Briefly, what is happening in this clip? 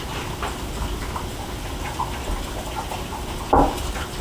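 Pigs feeding at bowls on the floor: soft clicks and smacking from eating.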